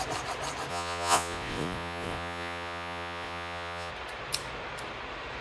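Small hand file scraping the cut edges of a homemade Abloy disc-detainer key in quick, even strokes, filing it flat to take off burrs that snag the discs. The filing stops after about a second and a half with a sharp click. Faint handling follows, with one more click near the end.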